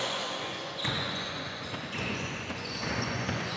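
Basketball game play on a hardwood gym court: the ball bouncing and players' feet on the floor as they run up the court, with a few knocks heard over a mix of gym noise.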